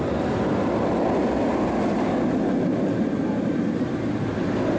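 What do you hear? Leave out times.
Bolliger & Mabillard inverted roller coaster train running along its steel track, a loud, steady rumble with no break.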